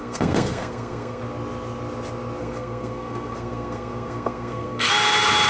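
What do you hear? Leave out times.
A plywood sheet knocks and thumps as it is set down into an aluminum jon boat.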